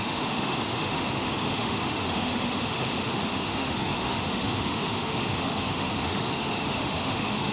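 Train running with a steady, unbroken rumble and hiss.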